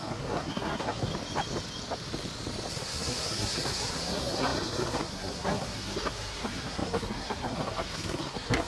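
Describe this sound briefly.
Wind buffeting the microphone of a camera on a moving motorcycle, in irregular gusts over steady road noise.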